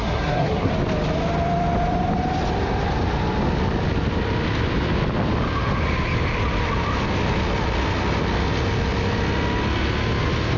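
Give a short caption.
Go-kart engine running hard on track, heard from the kart itself; its note falls and rises with the throttle through the corners.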